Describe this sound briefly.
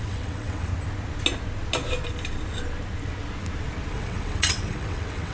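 Steel ladle clinking against the metal pot and the serving bowl while fish curry is ladled out: a few short, scattered clinks.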